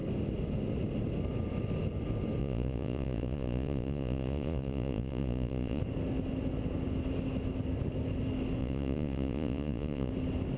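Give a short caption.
Wind rushing over a camera mounted under the wing of a radio-controlled T-28 Trojan model plane in flight.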